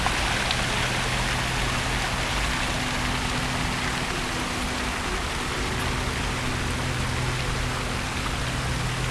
Autour de la fontaine Marocaine du Parc des Thermes.